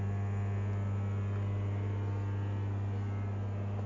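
A steady low hum, like a motor or fan running, holding one deep pitch without change.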